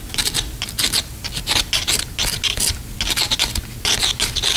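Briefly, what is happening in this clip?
A pen writing on paper: a fast run of short scratchy strokes, broken by brief pauses.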